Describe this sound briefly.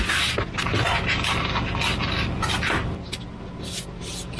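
Hands handling Depron foam wing and aileron pieces with tape hinges.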